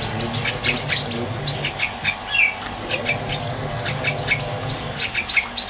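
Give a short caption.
Munia (emprit) chicks chirping.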